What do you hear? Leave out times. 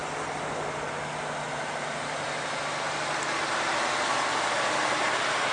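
Fire-service vehicle sirens. The first part is a heavy fire truck's engine with street noise.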